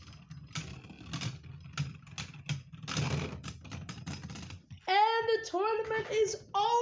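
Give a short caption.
Two Beyblade spinning tops are launched into a plastic stadium bowl and spin against each other: a steady low whirr with many quick clicks and knocks as they collide.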